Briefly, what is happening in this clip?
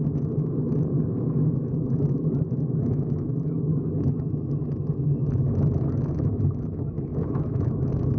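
Subaru rally car's engine running at speed on a gravel stage, heard from inside the cabin, with loose gravel constantly crackling against the underbody.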